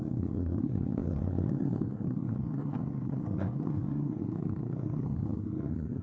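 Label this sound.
motorcycle engine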